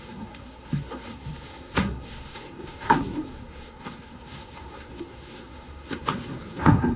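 A few short knocks and thumps on wood, spaced irregularly, the loudest a little before the end: goats shifting and bumping about in a wooden, straw-bedded stall.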